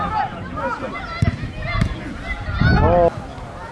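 Players' voices calling out on a football pitch, with one loud, drawn-out shout about three seconds in and two sharp knocks before it.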